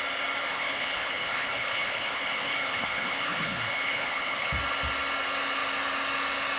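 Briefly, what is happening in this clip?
Handheld electric hair dryer running continuously, a steady rush of blown air over a constant motor hum.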